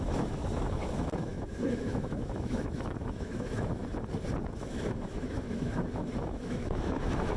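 Wind rushing and buffeting the microphone at the open doorway of a moving passenger train, over the steady rumble of the train running.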